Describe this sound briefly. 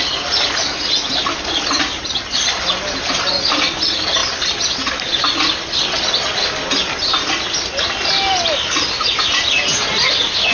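Milk squirting in short irregular spurts into a pot as a cow is milked by hand, with birds chirping and a dove cooing around it.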